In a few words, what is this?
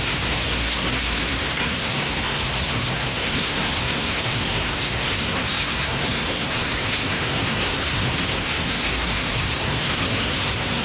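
rain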